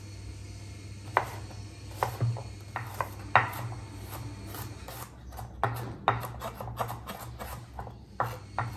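Chef's knife chopping garlic on a wooden cutting board: irregular knocks of the blade on the board, some in quick runs, over a steady low hum.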